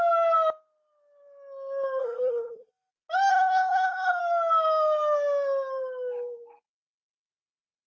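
A woman imitating a coyote howl with her voice: two long howls, each sliding slowly down in pitch, the second longer and steadier.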